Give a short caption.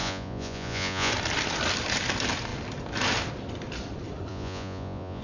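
Clear plastic sleeve crinkling and crackling as it is pulled off a potted orchid.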